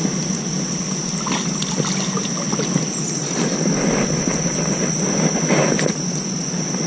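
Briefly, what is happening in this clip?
A steady high-pitched insect chorus, under faint splashing and handling as a small largemouth bass is reeled to the bank on a spinning rod and lifted out by hand.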